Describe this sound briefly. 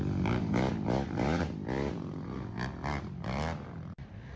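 Racing quads (ATVs) revving hard on a dirt trail, engine pitch rising and falling over and over with throttle and gear changes.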